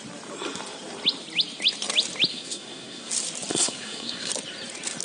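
A bird calling a quick run of five short rising chirps, about three a second, starting about a second in. Scattered clicks and handling knocks sound around it, the loudest a sharp knock about three and a half seconds in.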